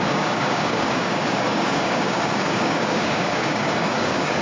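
Steady, even rush of distant city road traffic, with no bird calls heard.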